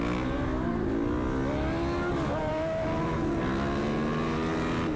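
Supermoto motorcycle engine under way, revving up and easing off: the pitch climbs, drops about halfway through, then climbs again.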